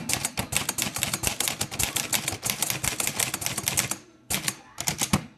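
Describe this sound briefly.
Olivetti Lettera 32 manual typewriter typing: a few separate key strikes.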